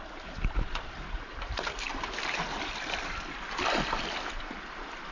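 River water flowing in a steady rush, with a few sharp knocks, the sharpest about one and a half seconds in.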